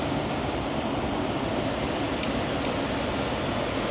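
Steady rushing noise of water pouring over a spillway, even and unbroken.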